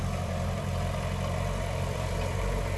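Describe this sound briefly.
Heavy diesel engine of earthmoving machinery running steadily.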